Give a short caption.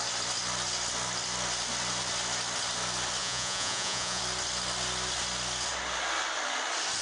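Corded electric drill running continuously, boring up through a metal ceiling channel to make holes for the fixings of a gypsum-board ceiling frame.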